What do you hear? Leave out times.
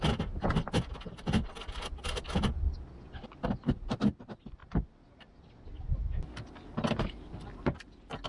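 Aluminium solar-panel mounting rails and L brackets being handled and fastened on a corrugated steel roof.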